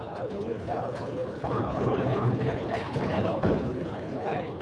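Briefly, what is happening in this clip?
Bowling alley noise: background chatter, with bowling balls and pins knocking on the lanes.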